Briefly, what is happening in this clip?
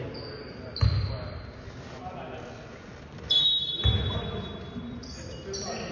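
Basketball bouncing on a hardwood gym floor during live play, repeated sharp knocks, mixed with players' unclear shouts and calls echoing in a large hall.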